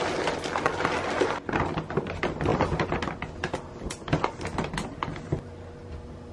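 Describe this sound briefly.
Dry dog kibble pouring from a bag into a clear plastic storage container.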